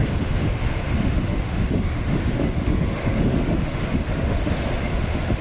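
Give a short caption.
Surf breaking and washing against a rocky shore, under heavy wind buffeting the microphone with a steady low rumble.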